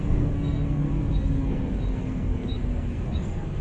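Volvo B9TL double-decker bus on the move, heard inside the lower deck: the Volvo D9A diesel engine and Voith DIWA automatic gearbox give a steady low drone with a faint whine that slowly falls in pitch and fades near the end. A faint high tick repeats about every two-thirds of a second.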